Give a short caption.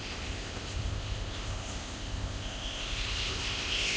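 Gasoline chainsaw engine running at a low, idling pitch, loud and steady with some wavering in level.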